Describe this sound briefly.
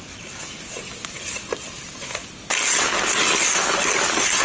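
Roasting rice being stirred in a clay pot with a coconut-shell ladle: a gritty scraping rustle of the grains.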